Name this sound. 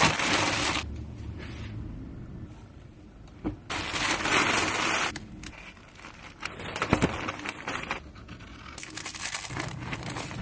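plastic packaging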